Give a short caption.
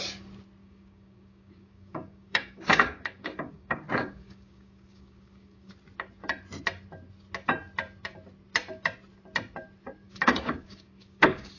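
Brake pads being worked into a six-piston Brembo caliper: irregular clicks and knocks of the pads against the caliper, bunched in clusters, over a faint steady hum.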